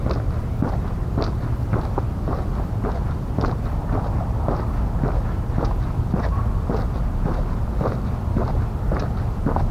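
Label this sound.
footsteps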